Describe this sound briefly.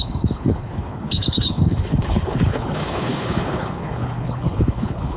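Open-air pond ambience.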